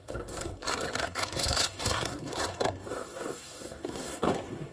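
Cardboard box and plastic track pieces being handled, making a string of irregular rubbing and scraping sounds, with one sharp knock about four and a half seconds in.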